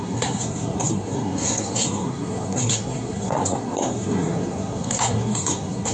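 Knife cutting through fresh green peppers held in the hand: faint, scattered crisp snips, two sharper ones a little past the middle.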